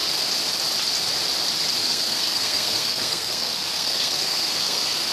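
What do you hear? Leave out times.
Heavy hail and rain falling onto flooded ground, a dense, steady hiss.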